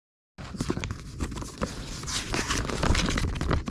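A hiker's footsteps on a forest trail: a run of irregular steps and knocks, beginning about half a second in.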